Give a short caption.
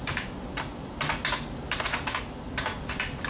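Typing on a computer keyboard: quick runs of key clicks in short bursts.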